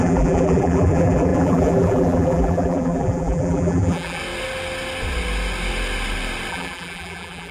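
Loud rushing roar of a Boeing F/A-18E/F Super Hornet jet for about four seconds, then an abrupt cut to a quieter, steady hum with a thin high whine, as heard inside the fighter's cockpit.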